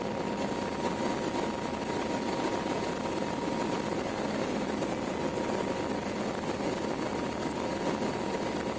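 Steady airplane cabin noise in flight: engine and rushing air in an even roar, with a steady whine running through it.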